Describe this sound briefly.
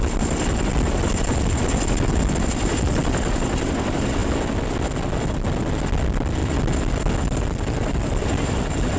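CH-47 Chinook helicopter hovering low overhead during a sling-load hookup: loud, steady rotor and turbine noise with downwash rushing over the microphone, and a thin, steady high whine throughout.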